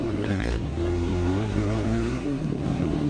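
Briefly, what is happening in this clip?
Yamaha YFZ450R quad's single-cylinder four-stroke engine being ridden.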